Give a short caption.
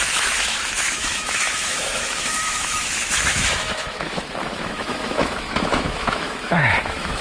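Mountain bike ridden down a wet trail in the rain: a steady noise of tyres on wet ground and wind on the camera.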